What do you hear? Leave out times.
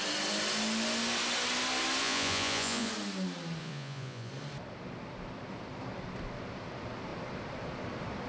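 Turbocharged Honda B18 non-VTEC four-cylinder making a full-throttle dyno pull under about 21 psi of boost: revs climb steadily to about 7,900 rpm with a high whine rising alongside.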